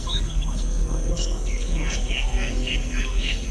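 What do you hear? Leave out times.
Several birds calling and chirping.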